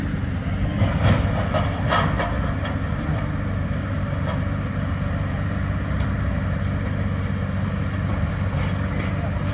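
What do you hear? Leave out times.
Demolition excavators' diesel engines running in a steady low rumble, with occasional short knocks and clanks from the work.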